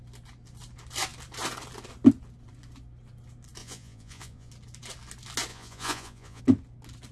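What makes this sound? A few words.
card wrapper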